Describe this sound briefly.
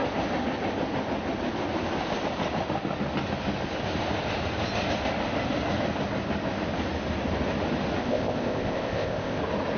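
A freight train's cars (tank cars, boxcars, covered hoppers) rolling past close by: a loud, steady wheel-on-rail noise with occasional clicks as wheels cross the rail joints.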